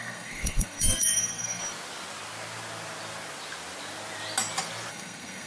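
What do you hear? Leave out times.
Teaware clinking.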